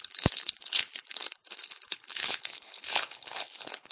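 Foil wrapper of a Magic: The Gathering booster pack crinkling and tearing as it is pulled open by hand, an irregular crackle throughout, with one sharp tap about half a second in.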